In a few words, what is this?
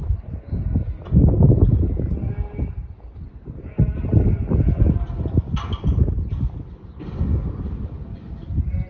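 sheep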